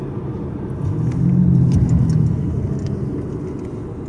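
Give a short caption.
Car road noise heard from inside the moving car.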